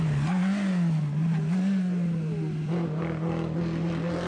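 Competition car's engine running hard at high, fairly steady revs, its pitch dipping and rising slightly and then holding.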